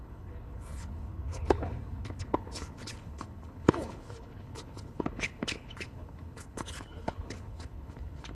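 Tennis rally on a hard court: a ball struck back and forth by rackets and bouncing, with sharp hits, the loudest about one and a half and three and a half seconds in, and shoes scuffing on the court between strokes.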